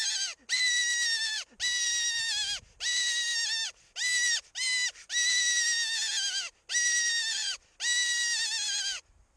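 Mouth-blown game call (lockpipa) sounded close by in a series of about nine drawn-out, wavering calls, two of them short in the middle, imitating an animal's cry to lure in game such as roe deer.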